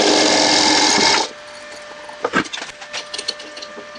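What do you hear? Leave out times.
Drill press running, its twist drill cutting into a metal bar clamped in a vise.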